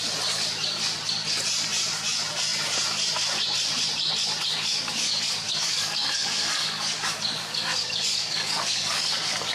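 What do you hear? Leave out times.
Baby long-tailed macaque crying.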